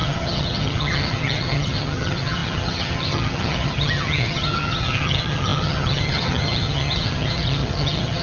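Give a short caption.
Rural village ambience: a steady low rumble under many birds chirping and calling, with a dense high chatter.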